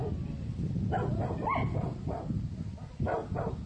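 Dogs barking: a series of short, separate barks from about a second in, over a steady low rumble.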